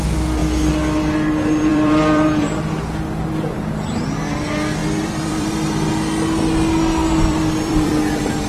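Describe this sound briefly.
Electric motor and propeller of a Flyzone Switch RC floatplane droning in flight. Its pitch rises and falls a few times as the plane passes and the throttle changes.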